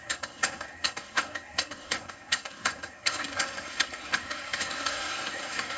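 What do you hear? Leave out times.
Battery-powered puppy stair-climber racetrack toy running: its small motor whirs steadily as the moving stairs carry plastic dalmatian figures up. Rapid, irregular plastic clicks and clatter run through it.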